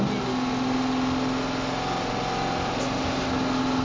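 Steady mechanical hum, like a running engine or machine, with faint steady tones through it. A man's amplified voice is heard briefly at the very start.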